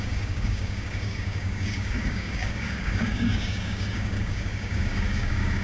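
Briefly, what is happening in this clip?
ATV engine running steadily at low revs as the quad crawls over a rocky trail, a constant low rumble.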